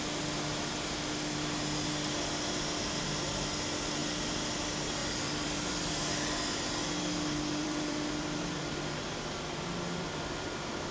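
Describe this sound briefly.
Battenfeld pipe extrusion line running: a steady mechanical whir and hiss from its drives and machinery, under a steady low hum.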